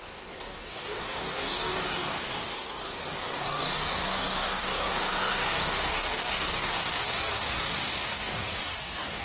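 2015 Mercedes Arocs 8x4 concrete mixer truck driving slowly past, its diesel engine running under a broad wash of tyre and road noise. The sound grows to its loudest about five and a half seconds in as the truck passes, then fades.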